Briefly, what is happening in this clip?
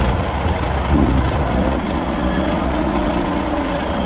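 Diesel engine of a Claas Torion 1914 wheel loader running under load and rising and falling in pitch as it scoops and tips chopped maize, over a heavy truck's engine idling.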